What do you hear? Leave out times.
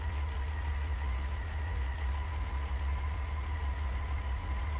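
Caterpillar 3406B inline-six diesel in a Ford LTL 9000 truck idling.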